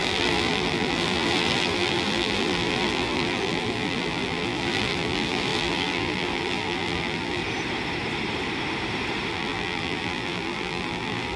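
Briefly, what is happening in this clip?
Steady natural outdoor ambience: an even rushing noise under a constant high-pitched drone.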